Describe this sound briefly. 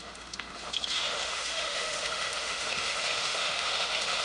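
Beer-battered fish strips deep-frying in a pot of hot oil, a steady sizzling and bubbling.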